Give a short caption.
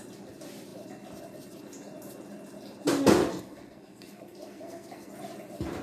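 Pots and kitchen utensils knocking over a steady background hiss.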